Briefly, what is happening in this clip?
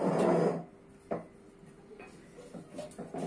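A spoon scraping and clinking in a steel bowl as dry sattu stuffing is stirred, in short irregular strokes with a couple of sharper clinks.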